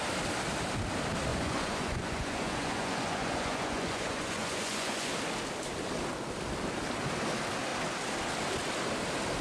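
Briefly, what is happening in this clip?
Surf breaking and washing over a rocky shoreline, a steady wash of noise, with wind buffeting the microphone.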